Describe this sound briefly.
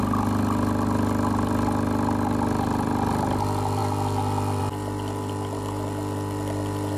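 Nescafé Dolce Gusto capsule coffee machine's pump humming steadily as it brews coffee into a mug.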